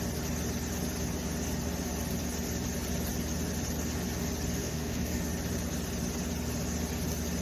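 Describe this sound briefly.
A steady low mechanical hum that holds unchanged throughout.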